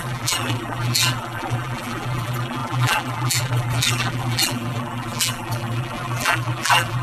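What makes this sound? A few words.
wok stirring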